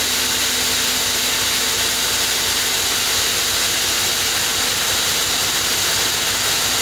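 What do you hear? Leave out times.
Fickert 3000 large diamond disc saw cutting through a granite block: a loud, steady hissing grind with a few constant humming tones underneath.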